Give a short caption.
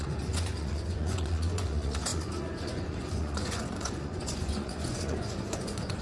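Poker chips clicking as players handle their stacks, many short sharp clicks at irregular moments, over a steady low hum of room noise.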